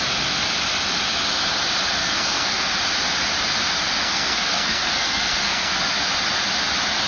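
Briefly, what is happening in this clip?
Waterfall pouring over rocks into a pool: a steady, even rush of falling water.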